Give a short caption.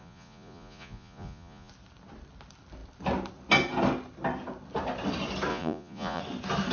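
A spatula and frying pan clinking and scraping.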